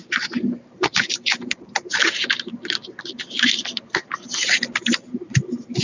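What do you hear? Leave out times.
2016 Donruss Optic baseball cards being flipped and slid off a stack by hand.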